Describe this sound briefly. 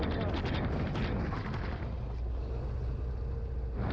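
Wind buffeting the microphone of a camera mounted on a moving Suzuki Burgman Street EX 125 cc scooter, over a steady low rumble of the scooter running.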